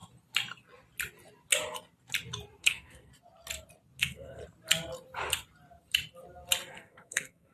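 A person chewing food close to the microphone: a steady run of sharp mouth clicks, about one every half to two-thirds of a second.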